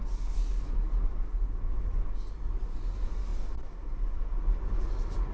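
Steady low rumble of road and wind noise inside a Tesla Model Y's cabin as the car drives up a steep road.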